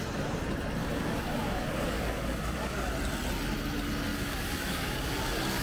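City street traffic: road vehicles running past with a steady low rumble.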